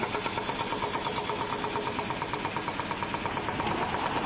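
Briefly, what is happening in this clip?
Diesel engine of a Hyundai 210 excavator running hard under hydraulic load while it digs and shifts broken rock.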